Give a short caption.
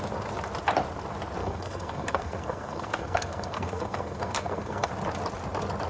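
Steady hiss and crackle of burning fire, with a few sharper pops at irregular moments.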